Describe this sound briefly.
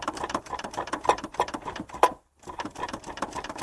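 Ratchet clicking rapidly as the serpentine belt tensioner bolt is run in and tightened, in three spells of quick clicks.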